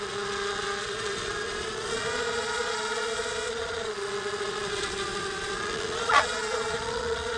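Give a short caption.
Blade 200 QX quadcopter's motors and propellers whining, heard from the camera on board, loaded with the extra weight of the camera; the pitch rises and falls as the throttle changes.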